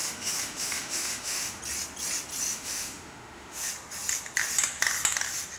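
Aerosol can of spray primer hissing in short, quick bursts, about three a second, with a brief pause about two and a half seconds in.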